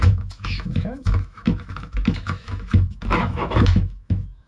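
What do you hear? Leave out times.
Cardboard backing cards being pulled and torn off two small pick mattocks, with rustling, scraping and irregular clicks and knocks as the tools are handled on the bench.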